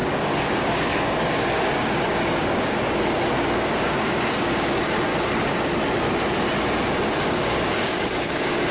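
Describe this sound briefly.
Saab 340 regional airliner's twin turboprop engines running, a loud steady drone with a steady whine through it.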